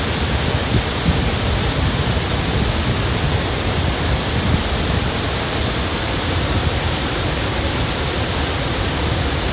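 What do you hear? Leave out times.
Cameron Falls waterfall pouring steadily into its rocky pool: a dense, unchanging rush of falling water.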